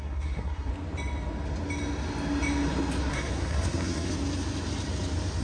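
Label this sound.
freight train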